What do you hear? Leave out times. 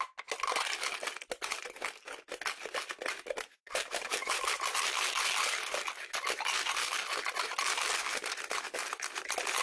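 A piggy bank being emptied with a knife: coins rattle and scrape out along a knife blade worked in the coin slot. The sound comes in several long bouts of dense, rapid scraping and clicking, with short breaks between them.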